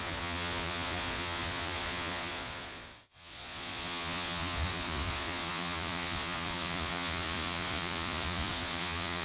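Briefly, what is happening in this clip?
Waterfall rushing: a steady noise of falling water.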